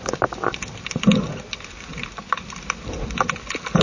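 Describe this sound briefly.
Water heard through a camera at and under the surface.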